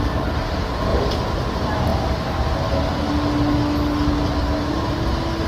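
Escalators running: a steady mechanical hum and low rumble, with faint steady tones drifting in and out.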